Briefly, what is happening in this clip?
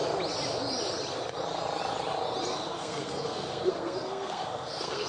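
Wild birds calling: many short, high chirps with quick falling notes, over soft, low, repeated call notes.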